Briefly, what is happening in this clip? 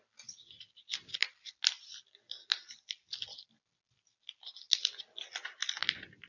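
Newspaper being folded into pleats and pressed flat by hand: faint, irregular crackling and rustling of the paper.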